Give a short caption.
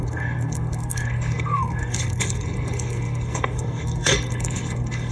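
Metal crucible tongs knocking against the crucible during a molten-copper pour.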